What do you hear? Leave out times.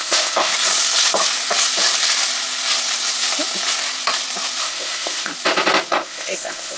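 Wooden spoon stirring green beans and spinach in a saucepan, scraping the pan, over a steady sizzle from the vegetables cooking in a little oil.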